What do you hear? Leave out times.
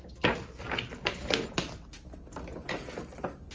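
A folded paper album poster being unfolded and shaken open, rustling and crinkling in irregular crackles.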